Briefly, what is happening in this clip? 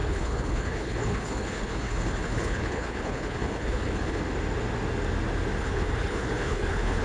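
A South Western Railway Class 159 diesel multiple unit, two units coupled, pulling out and passing close by under power. Its underfloor diesel engines rumble and the wheels run on the rails.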